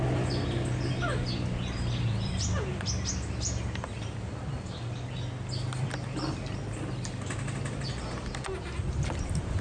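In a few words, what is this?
water splashing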